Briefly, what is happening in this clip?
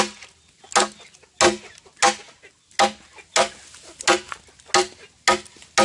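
Repeated chopping.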